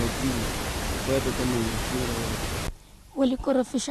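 Low, quiet speech under a loud, steady hiss on the recording; the hiss cuts off abruptly about three seconds in, and a woman then speaks on a clean recording.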